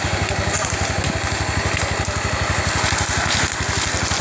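ATV engine idling with a fast, steady putter, while dry twigs and brush crackle and snap now and then under footsteps in the undergrowth.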